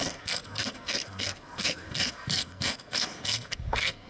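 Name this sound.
fish scaler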